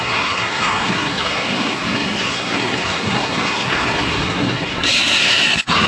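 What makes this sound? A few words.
bicycle riding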